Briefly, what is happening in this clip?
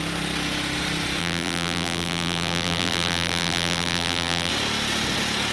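Motocross motorcycle engine running at a steady, even pace while riding along a gravel road, with a broad rush of wind and road noise.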